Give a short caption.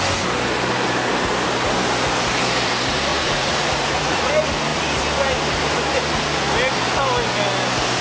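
Steady rush of white water tumbling over boulders in a mountain river.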